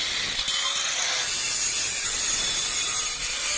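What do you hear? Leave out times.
Angle grinder with a thin cut-off disc cutting through a stainless steel railing tube.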